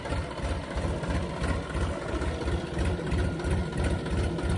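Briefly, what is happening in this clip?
Massey Ferguson 5245 DI tractor's diesel engine running steadily, with an even low throbbing beat.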